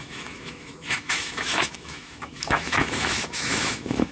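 A picture book's paper page being turned and pressed flat by hand: soft rustling of paper with a few short crackles and taps through the middle.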